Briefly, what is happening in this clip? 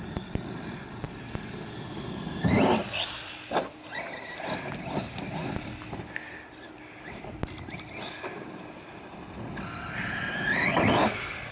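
Electric brushless motor of a DHK Zombie 8E RC monster truck whining in bursts as the throttle is worked, with tyres scrabbling on dirt and grass and several hard thumps of landings and tumbles.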